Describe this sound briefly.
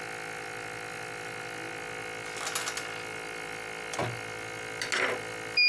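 BGA rework station running steadily with its suction pick-up on, a hum of several steady tones broken by a few sharp clicks.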